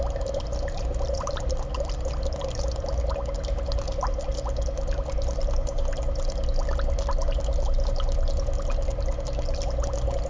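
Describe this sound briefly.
Saltwater reef aquarium's circulating water: a steady trickling and splashing with many small crackles, over a steady hum.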